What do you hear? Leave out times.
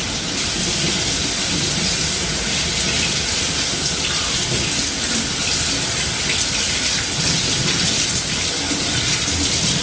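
Kitchen sink tap running steadily as hands are washed under it.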